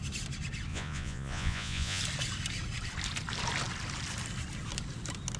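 Water splashing and rustling as a hooked bass is dragged through matted grass at the surface. A steady low rumble runs underneath.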